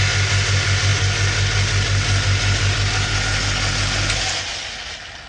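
Refrigerator compressor, started by the thermostat switch, running with a steady low hum that pulses slightly about four times a second, with a faint higher whine over it. About four seconds in it stops with a click and the hum dies away.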